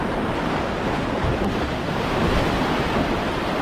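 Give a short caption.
Whitewater rapids rushing and splashing close around a kayak's bow, with uneven low buffeting from wind on the microphone.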